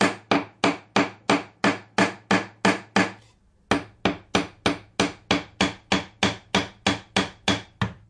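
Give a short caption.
A hammer driving a nail.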